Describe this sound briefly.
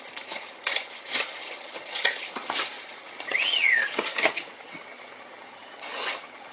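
Rustling and crinkling of a trading-card box's wrapping and cardboard as it is opened.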